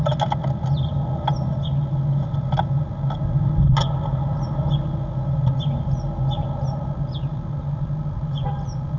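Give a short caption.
A great tit arriving at a wooden nest box and moving about inside it.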